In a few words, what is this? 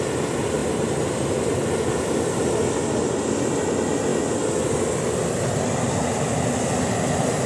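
balloon burner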